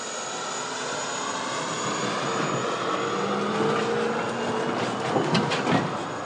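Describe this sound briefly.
Mercedes-Benz GenH2 fuel-cell truck driving past close by. There is tyre noise and a whine that climbs slowly in pitch.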